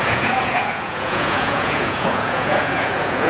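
Electric 2WD stock-class RC off-road buggies racing on a dirt track: a steady mix of motor whine and tyre noise, with faint voices underneath.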